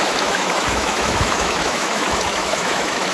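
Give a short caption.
Shallow river water running and splashing over rocks in a small riffle.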